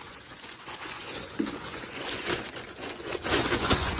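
Plastic crinkling and rustling as artificial plants are handled and pushed into a tarantula enclosure, irregular with scattered light taps, louder near the end.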